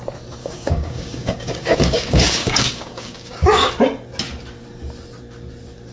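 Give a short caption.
A dog with its front paws up on a kitchen counter, panting, with scattered knocks and scrapes of paws and claws against the counter and sink.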